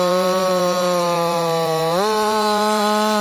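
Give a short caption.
Husqvarna 346 XP two-stroke chainsaw, ported, dual-piped and tuned to about 14,000 rpm, running hard.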